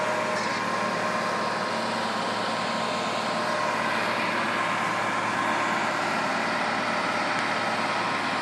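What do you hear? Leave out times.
Diesel engine of a 6170 farm tractor running steadily while it pulls a boat on a tow strap.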